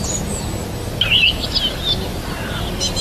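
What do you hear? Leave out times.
Wild birds singing outdoors: many short chirps and trills from several birds overlapping.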